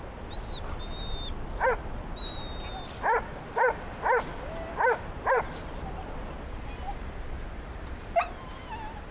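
A dog giving a run of short, high barks or yips, about six in quick succession, then one more a little later, over steady surf and wind noise. Faint high chirps sound now and then.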